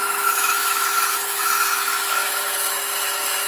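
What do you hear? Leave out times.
Bandsaw running and cutting curves through a thick softwood block: a steady motor hum under the continuous hiss of the blade in the wood.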